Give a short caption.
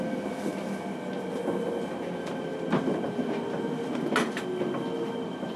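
Cabin sound of a Fukuoka City Subway 1000 series train converted to VVVF inverter drive, slowing: the inverter whine sounds in several tones that fall in pitch, over wheel clicks at the rail joints and a few sharp knocks.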